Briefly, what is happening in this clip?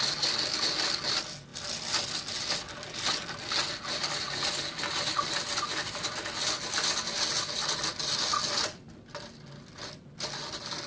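Hand-cranked 3D-printed plastic ball screw running: the metal balls click and clatter steadily through the printed nut as it travels along the screw.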